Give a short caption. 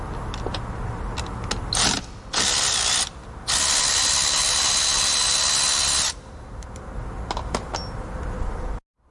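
Milwaukee cordless electric ratchet backing out a 10 mm bracket bolt in three runs.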